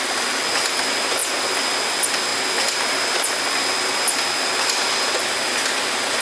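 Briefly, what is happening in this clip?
Stelron conveyor walking beam assembly machine running.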